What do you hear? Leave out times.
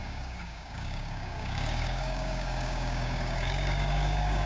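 Farm tractor's diesel engine working under load as its front blade pushes brush and leaf litter, the engine note rising and falling repeatedly with the load and throttle.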